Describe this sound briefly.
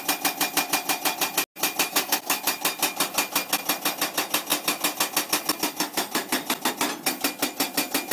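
Hydraulic rock breaker (CMB CM 550 TP) on a CAT 345 excavator hammering steadily.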